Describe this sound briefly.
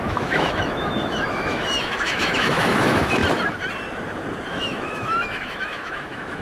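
Surf washing onto a sandy beach in repeated swells.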